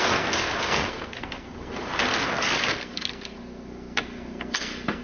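Two rushes of scraping, rumbling noise in the first three seconds, then a few light clicks and knocks, over the steady hum of the box truck's onboard Cummins Onan generator and rooftop heat pump running.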